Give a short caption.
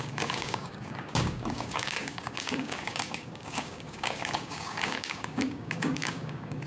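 A brown paper courier envelope is torn open and crumpled by hand, and a bubble-wrapped package is handled. The crinkling and crackling is irregular and continuous, with a few sharper crackles standing out.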